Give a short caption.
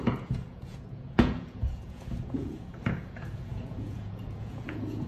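Irregular knocks and clicks of a rolling pin on the work board as laminated croissant dough is rolled out thin.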